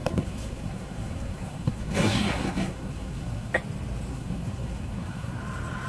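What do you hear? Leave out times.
A steady low rumble of background noise.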